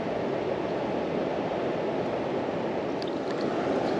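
Steady rushing of water pouring over a large river weir, running high and extra loud after heavy rain.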